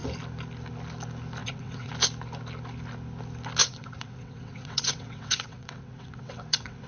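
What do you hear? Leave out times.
Close-miked chewing of a big wrapped mouthful of boiled pork (bossam) and buckwheat noodles.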